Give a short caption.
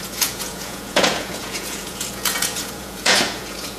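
Scissors snipping flower stems.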